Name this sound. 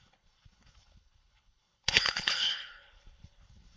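submachine gun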